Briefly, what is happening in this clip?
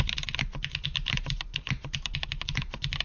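Fast, continuous typing on a custom mechanical keyboard with an aluminium plate in a top-mount case, fitted with lubed frankenswitches (Cherry housing tops, NK Cream stems, Gateron Oil King bottoms): a steady stream of key clacks and bottom-outs.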